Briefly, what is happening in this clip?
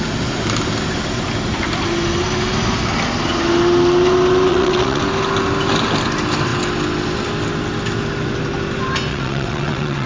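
Engines of 1950s American sedans running as the cars drive slowly past.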